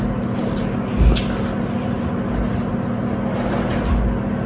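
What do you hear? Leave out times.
Tableware clinking and knocking now and then during a meal.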